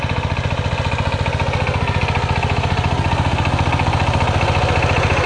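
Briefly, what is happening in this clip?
Saifing 12 hp single-cylinder diesel engine of a two-wheel power tiller running steadily under load as its rotary tiller churns dry rice-stubble soil.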